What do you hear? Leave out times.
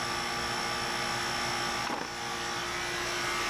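3-ton Sanyo C3622 split-system outdoor condensing unit running: a steady hum from the compressor and condenser fan, with several steady tones.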